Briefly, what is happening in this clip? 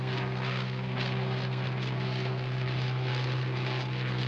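Yakovlev Yak-3 fighter's V12 piston engine and propeller in a flying display, running loud and steady between fly-bys. Its engine note drops in pitch each time it sweeps past, several times over.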